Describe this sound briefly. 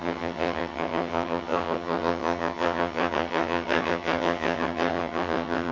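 Steam locomotive working hard up a 1 in 49 gradient, its chimney exhaust beating in a steady, rapid rhythm over a hiss of steam.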